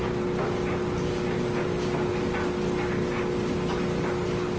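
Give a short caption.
Front-loading clothes dryer running, its drum tumbling a load of clothes with a steady hum and low rumble.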